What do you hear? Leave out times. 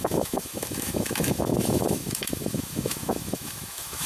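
Plastic air filter housing and intake duct of a BMW E46's M43 engine being handled and pressed into place by hand: irregular rustling and knocking of plastic, with a few sharp clicks.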